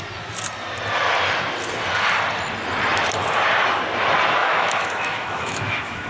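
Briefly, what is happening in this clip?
Ilyushin Il-76TD-90VD's four Aviadvigatel PS-90A turbofans on final approach: a steady jet roar.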